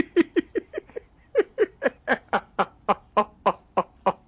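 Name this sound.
laughter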